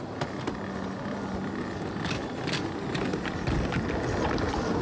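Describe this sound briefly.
Full-size heritage steam train of the Setesdalsbanen, a dubbed recording and not the model. It is running and growing louder, with irregular sharp clicks and clanks over a steady rumble.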